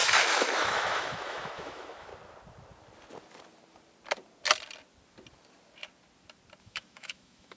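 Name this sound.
gunshot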